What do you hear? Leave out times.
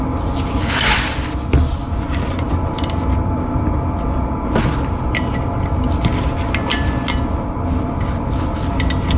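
Cast metal housings and parts of a Garrett T04E turbocharger being handled and set down on a cardboard-covered workbench during disassembly: scattered knocks and clinks, with a few louder thumps and a longer scrape, over a steady hum with held tones.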